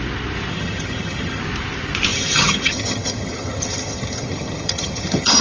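A kitchen knife is set down on a parchment-covered wooden cutting board, making two quick sharp knocks near the end. Before that there are a few light rustles and clicks of handling over quiet room tone.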